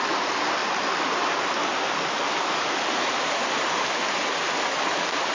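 Small waterfall pouring into a rock pool: a steady, even rush of falling and splashing water. The flow is low, just trickling along in the dry season.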